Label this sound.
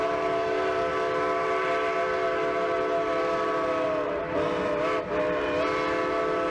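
steam whistle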